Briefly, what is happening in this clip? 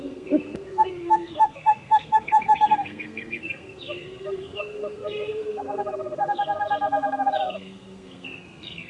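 Owl hooting.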